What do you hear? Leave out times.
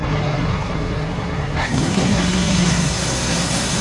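Wood-Mizer LT35 bandsaw mill running steadily, its engine driving the band blade through a log as the head travels along the cut.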